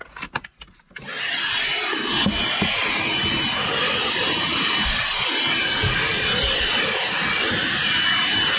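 Cordless handheld vacuum cleaner switched on about a second in after a few light handling clicks, then running steadily with a thin high motor whine over the rush of suction as it vacuums carpet.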